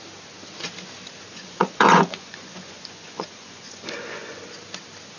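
Plastic parts of a small USB humidifier head being handled as it is taken apart: faint clicks and light rustling, with a sharp click and a short louder knock about one and a half seconds in.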